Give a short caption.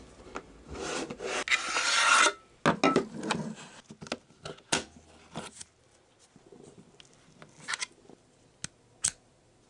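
Electric precision screwdriver: a few sharp clicks as its collar is turned.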